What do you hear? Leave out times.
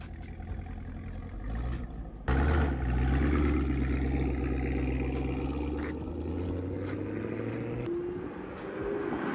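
Supercharged 6.2-litre V8 of a Camaro ZL1 1LE through a Corsa Extreme cat-back exhaust: idling steadily.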